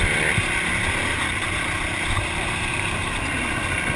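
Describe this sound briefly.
Dirt bike engine heard from on the bike while riding, its pitch rising and falling as the throttle opens and closes. Sharp knocks now and then from the bike hitting bumps on the trail.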